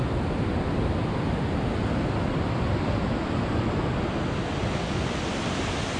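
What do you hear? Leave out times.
Loud, steady rush of a fast mountain river tumbling through whitewater over boulders.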